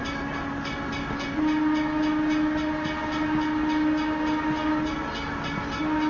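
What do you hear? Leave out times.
Horn of the Lancaster, Oxford & Southern self-propelled motorcar no. 10 sounding for a road grade crossing.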